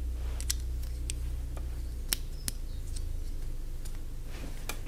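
LEGO plastic pieces clicking as they are handled and pressed together: a scattering of small, sharp, separate clicks, with a quick cluster of them near the end.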